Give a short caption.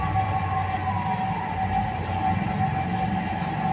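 Electric potter's wheel motor running with a steady whine and low hum while the wheel spins at speed.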